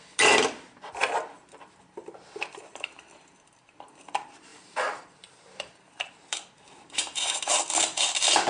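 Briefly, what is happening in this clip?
Plastic toy fruit halves pulled apart at their velcro joins and handled on a plastic cutting board.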